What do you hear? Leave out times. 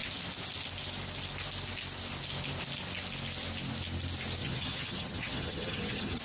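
Steady, dense rain falling on roof tiles: a continuous hiss of many small drop impacts.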